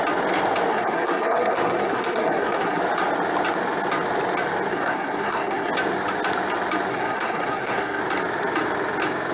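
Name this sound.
level crossing bell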